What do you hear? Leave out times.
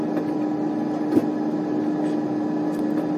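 Steady hum of a ferry's engines and machinery heard from inside the ship, with one steady tone running through it and a few faint ticks scattered throughout.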